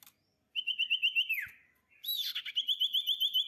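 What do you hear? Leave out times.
Common iora (cipoh) singing in short separate phrases.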